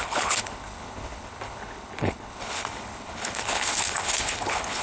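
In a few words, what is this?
water splash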